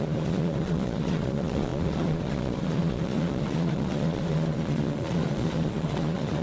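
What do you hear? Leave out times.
Steam locomotive-hauled train running steadily.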